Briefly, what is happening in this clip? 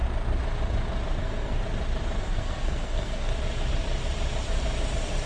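Vehicle driving through city traffic: steady low engine and road-tyre noise.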